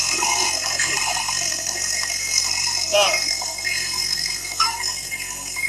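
Voices talking indistinctly in the background over a steady low hum.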